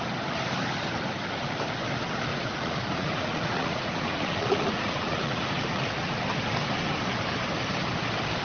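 River water rushing steadily over a low stepped concrete weir.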